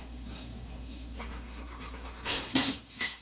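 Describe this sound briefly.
Red Kong Wobbler, a hard plastic treat-dispensing toy, being nosed and knocked over on the floor by a dog, clattering and rocking with kibble rattling inside.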